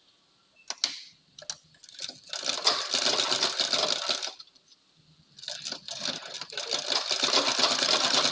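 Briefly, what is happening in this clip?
Flat-bed sewing machine stitching a leather sandal upper.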